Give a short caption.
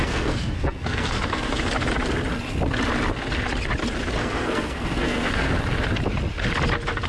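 Mountain bike riding down a dirt trail: tyres rolling over ground and rocks with many small knocks and clicks from the bike, and wind buffeting the GoPro's microphone.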